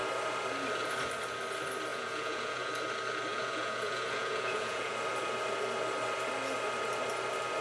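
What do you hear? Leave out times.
Milling machine running steadily.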